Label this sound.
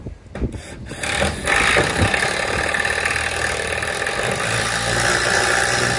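power drill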